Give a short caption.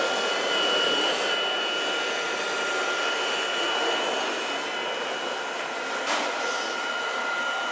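Electric motors of a radio-controlled model wheel loader (a Liebherr L576 model) whining steadily, two high tones drifting slightly in pitch over hall background noise.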